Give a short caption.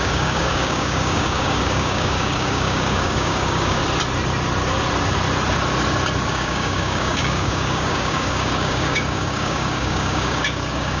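Noodles frying in a steel wok over a gas burner: a steady sizzle over a low hum.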